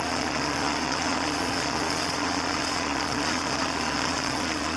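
A 1999 Mariner 15 hp short-shaft outboard motor runs steadily with the boat under way at a good speed, its engine note holding an even pitch. Water is rushing beneath it.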